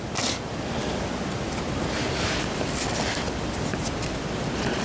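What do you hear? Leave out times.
A Garbage Pail Kids wax-paper trading card pack being torn open and crinkled by hand.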